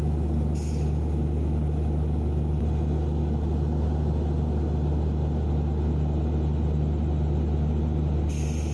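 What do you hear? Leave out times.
Indian Railways locomotive passing close by with a steady low hum and a few short high hisses.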